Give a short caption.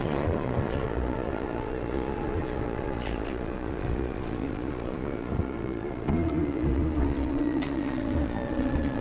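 Odakyu 9000 series electric train running: the traction motors whine in several tones that fall steadily in pitch as the train slows, over wheel and track rumble. A few sharp knocks come from the wheels over rail joints.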